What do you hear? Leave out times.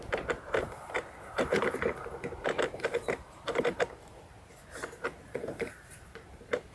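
A ring spanner tightening plastic number-plate nuts and bolts on the spiked drive wheel of a Flymo 1200R robot lawnmower: a long run of irregular light clicks and taps as the spanner works the nuts.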